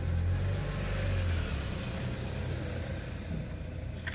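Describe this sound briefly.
A passing road vehicle.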